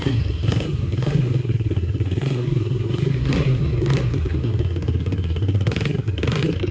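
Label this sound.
dirt bike engine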